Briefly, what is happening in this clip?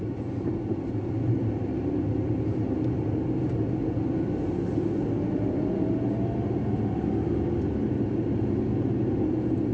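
A moving car's engine and tyres heard from inside the cabin: a steady rumble of road noise.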